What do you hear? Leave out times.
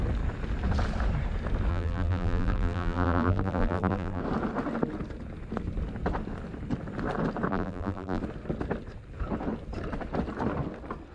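Wind buffeting the microphone over a continuous rattle of tyres and frame jolting across a rough, bumpy trail during a fast ride.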